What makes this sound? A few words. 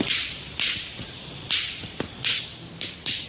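manakin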